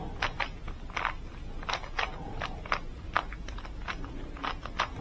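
GAN smart 3x3 speedcube being scrambled: its plastic layers click and scrape as they are turned one move after another, about three short clicks a second at an uneven pace.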